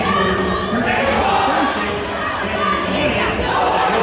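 A squad of high school cheerleaders shouting a sideline cheer together, with gym crowd noise underneath.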